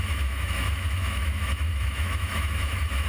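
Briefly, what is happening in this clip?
Motorcycle riding at a steady speed: a loud, steady low rumble of wind buffeting the bike-mounted microphone, mixed with engine and tyre noise.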